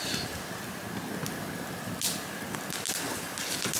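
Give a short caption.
Wood campfire crackling.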